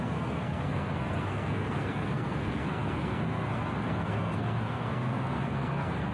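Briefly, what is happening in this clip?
Steady city ambience: a constant wash of distant road traffic with a low hum, and indistinct voices of passers-by mixed in.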